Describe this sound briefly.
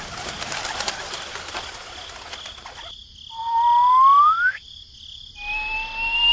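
Heavy rain over a steady high insect drone.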